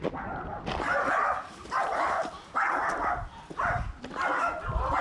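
An animal calling over and over, about once a second, starting about half a second in, with footsteps on a dirt path.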